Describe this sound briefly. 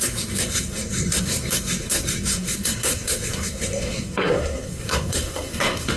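Metal kitchen utensils clinking, tapping and knocking against cookware.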